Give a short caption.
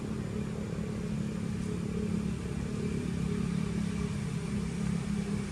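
A steady low engine drone runs throughout, with a faint high steady whine above it.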